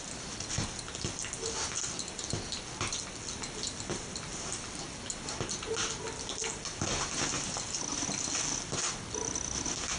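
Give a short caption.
Jack Russell terrier chewing and gnawing a fuzzy squeaky toy: irregular soft clicks and snaps of teeth, with small wet mouthing sounds.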